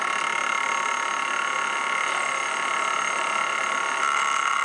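Milling machine's end mill cutting metal: a steady high-pitched whine of several held tones over the hiss of the cut.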